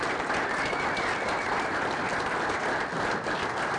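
Audience applauding, a steady crowd of hand claps.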